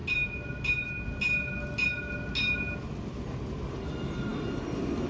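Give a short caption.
A low-floor tram pulling into a stop.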